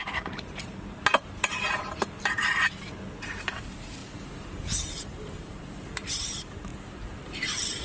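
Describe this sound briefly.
A knife scrapes along metal skewers, pushing grilled turkey hearts off onto a glazed clay platter.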